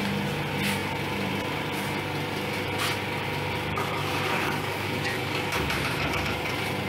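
Steady hum of a small electric motor running, with a few light clicks, several close together about five and a half seconds in.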